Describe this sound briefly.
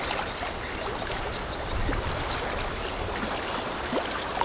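River water washing and splashing, stirred up by a passing container ship's bow wave and wake.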